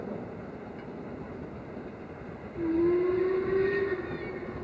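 LMS Stanier Black Five steam locomotive working uphill, a steady distant rumble, then about three seconds in it sounds its hooter-type whistle: one long note of just over a second that rises slightly and then tails off.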